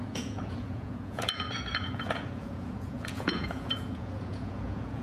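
Metallic clinks and rattles from a loaded barbell's plates and sleeves as the bar is pulled and snatched overhead. The sharpest hits come about one and a half seconds in and again about three and a half seconds in, each with a brief ringing after it, over a steady low hum.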